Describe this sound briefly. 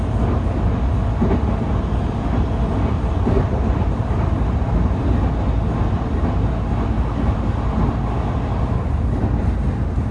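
Running sound of a JR East E531 series electric commuter train at speed, heard from inside the passenger car: a steady rumble of wheels on rail with a few faint steady tones above it.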